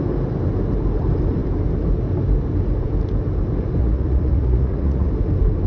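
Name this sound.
freight train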